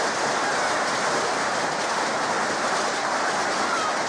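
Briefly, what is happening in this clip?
Heavy hailstorm.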